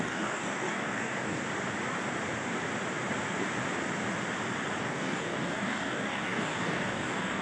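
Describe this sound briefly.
Small waterfall cascading over rocks into a stream: a steady rush of water.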